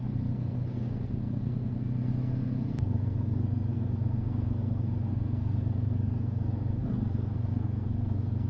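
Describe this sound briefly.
Motorcycle engine running under way.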